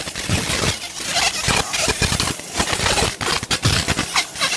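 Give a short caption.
50 W fiber laser marking silver: a high, hissing sizzle where the beam strikes the metal.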